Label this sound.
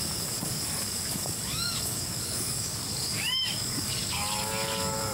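cattle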